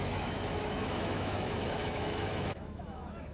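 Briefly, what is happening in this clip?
Steady scraping rumble of a log-loaded sled being dragged over grass by a draft horse, with men's voices.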